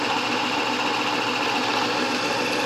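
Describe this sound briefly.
Electric motor and friction drive of a 1918 Jas. Clark friction-drive drill press running steadily with a many-toned mechanical whine.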